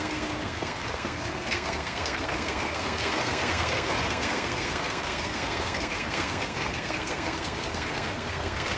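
Steady rain falling, with many small drop ticks through the hiss.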